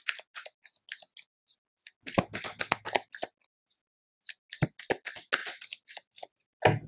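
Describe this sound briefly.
Tarot deck being shuffled by hand.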